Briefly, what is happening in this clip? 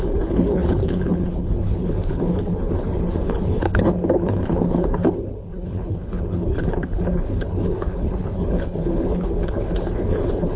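Steady rushing and rattling of a cyclocross bike ridden over rough ground, with wind on the microphone.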